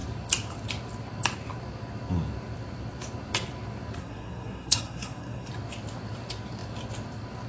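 Close-miked mouth sounds of a person eating spicy chicken wings: sharp, wet smacks and clicks roughly once a second while biting and chewing. Twice, early on, there is a short hum that falls in pitch.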